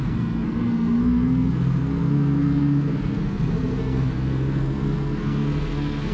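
Lamborghini supercar engine running close by with a deep, steady note, its pitch rising slightly about one and a half seconds in.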